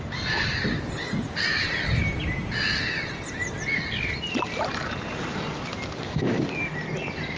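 Small birds chirping and singing in short repeated phrases over a low outdoor rumble, with two brief sharp knocks in the middle, the second louder.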